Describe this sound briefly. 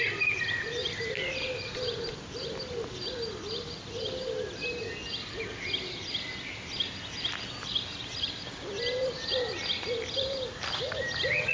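Birds chirping and singing, over a low cooing call repeated again and again.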